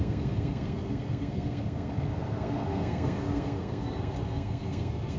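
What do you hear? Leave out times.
Freight train of boxcars and refrigerator cars rolling past at a steady speed: a continuous rumble of steel wheels on the rails with faint scattered ticks.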